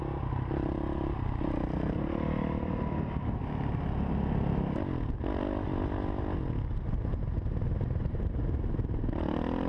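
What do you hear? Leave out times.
Yamaha WR450F supermoto's single-cylinder four-stroke engine under way.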